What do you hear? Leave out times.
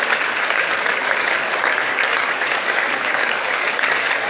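Audience applauding, a long round of clapping that slowly grows quieter.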